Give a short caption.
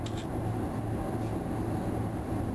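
Cabin noise of a Boeing 747-400 taxiing, heard from inside the cabin: a steady drone from its four turbofan engines, with a low hum running under it.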